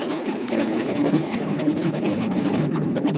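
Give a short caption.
Marching band playing a dense, noisy passage on a worn old recording.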